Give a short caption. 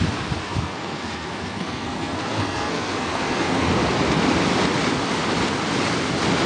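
Sea surf washing and foaming over shoreline rocks, a steady rush of water.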